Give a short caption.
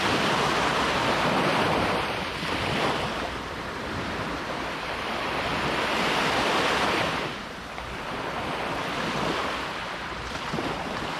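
Caribbean Sea surf: waves breaking and washing ashore.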